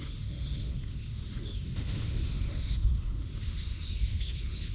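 Many small birds chirping and twittering continuously, over a steady low rumble, with a brief hiss about two seconds in.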